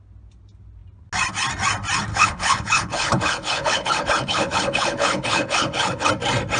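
Hacksaw cutting through a folding bicycle's metal handlebar stem tube held in a vise: quick, even back-and-forth rasping strokes, about five a second, starting a little over a second in and stopping shortly before the end.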